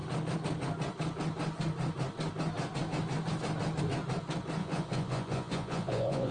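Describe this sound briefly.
CNY E960 computerised embroidery machine stitching out a design automatically, its needle running in a fast, even rhythm.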